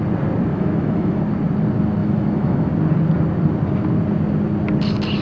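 A steady low hum and hiss of background machinery or room noise. About four and a half seconds in, a few short clicks and a brief rustle come in over it.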